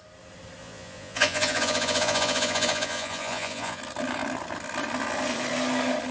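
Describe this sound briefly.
Bowl gouge cutting a spinning wooden bowl blank on a wood lathe, taking repeated passes that each give a rough shaving hiss.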